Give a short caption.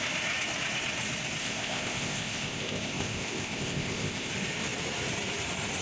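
Twin ALCO WDM-3D diesel locomotives, with ALCO 251 V16 engines, sounding their multi-tone horns.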